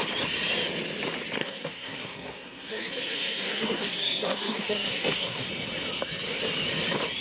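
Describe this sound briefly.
Two R/C monster trucks launching and racing over a dirt track.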